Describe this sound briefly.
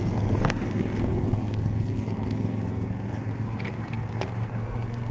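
Water sprinkling from the rose of a plastic watering can onto freshly planted flower-bed soil, over a steady low rumble, with a few brief knocks.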